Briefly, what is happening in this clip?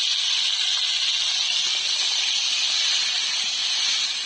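Crab pieces frying in hot mustard oil in an aluminium kadai: a loud, steady sizzle that starts suddenly as they hit the oil.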